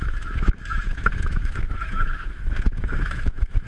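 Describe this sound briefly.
Wind buffeting the camera microphone over the rattle and clatter of an Orange 5 full-suspension mountain bike running fast down a rocky dirt trail, with frequent sharp knocks as the wheels hit stones and ruts.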